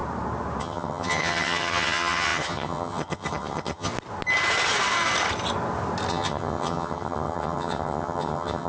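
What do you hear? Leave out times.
Cordless drill-driver backing out the four Phillips head screws that hold a coffee grinder's motor to its gearbox.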